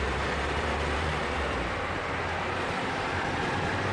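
Thunderstorm wind rushing steadily, with a low rumble of wind on the microphone that eases about two seconds in.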